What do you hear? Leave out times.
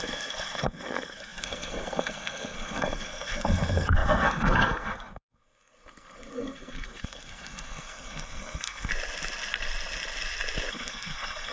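Underwater ambience: a faint steady hiss with scattered sharp clicks and knocks.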